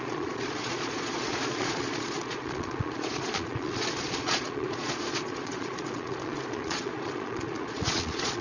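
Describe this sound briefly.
Plastic packaging rustling and crinkling in irregular bursts as a poly courier mailer and a clear plastic cover are handled and opened.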